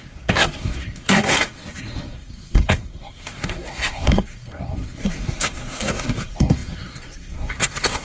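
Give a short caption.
Hand digging tool striking and scraping soil and stones in a pit: irregular knocks and scrapes.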